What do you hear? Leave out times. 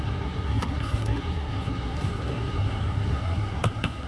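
A few sharp metallic clicks from a wrench and socket on a car's oil filter housing cap as it is worked loose.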